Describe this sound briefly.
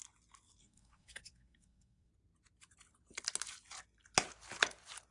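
Glossy slime stretched and pulled by hand, giving off sticky clicks, pops and crackles in two flurries.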